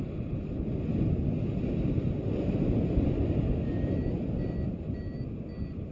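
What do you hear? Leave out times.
Wind rushing over the microphone in flight.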